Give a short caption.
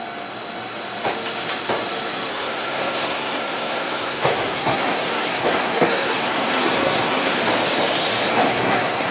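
Hankyu electric commuter train moving along the platform, its wheels clattering over rail joints.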